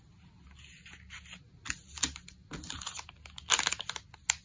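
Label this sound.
plastic packaging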